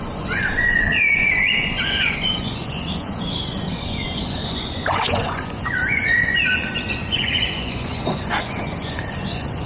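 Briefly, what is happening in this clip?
Woodland birds singing and chirping.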